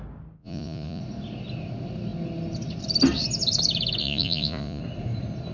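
Small birds chirping in quick high trills, loudest about three to four seconds in, over a steady low background hum.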